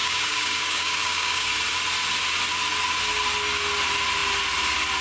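Band sawmill running steadily with a constant hum and a high whine, its blade turning but not yet cutting into the log. From a little past halfway a faint tone slowly drops in pitch.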